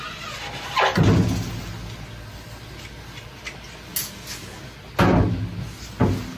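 Hollow knocks of a metal scoop coater and a wooden screen frame being handled while coating a screen with emulsion: one about half a second in, a louder one about four and a half seconds in, then two lighter ones, each with a short ring.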